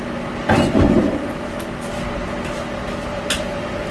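Objects being handled off-frame: a brief clunk and rattle about a second in, then a single sharp click near the end, over a steady low hum.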